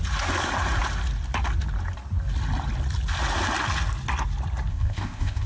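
Hands splashing and sloshing in shallow muddy water, in two bursts about three seconds apart, with a few small clicks, over a steady low rumble.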